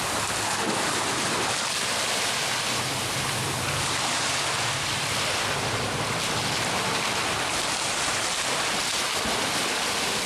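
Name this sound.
ocean waves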